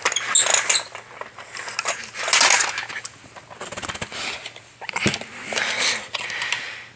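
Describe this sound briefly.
Hard plastic toys being handled: irregular clicks, knocks and rustles of a toy skip truck and a small clear plastic box.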